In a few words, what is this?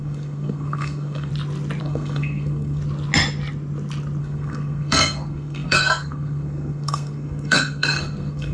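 spoon and bowl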